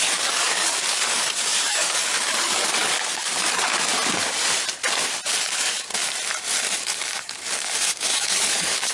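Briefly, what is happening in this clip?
Plastic bags, paper and packaging rustling and crinkling continuously as hands dig through discarded store stock in a dumpster, with many small clicks and knocks mixed in.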